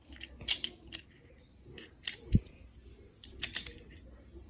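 Small clicks and taps of a toy car being fitted onto a plastic toy train truck by hand, scattered through, with one duller knock about two and a half seconds in.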